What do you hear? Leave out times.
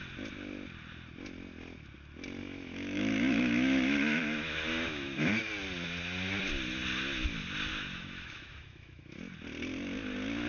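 Kawasaki motocross bike's engine heard close up from the rider's helmet, revving up and falling back again and again as the throttle is worked around the track, with a few brief lulls and some sharp knocks.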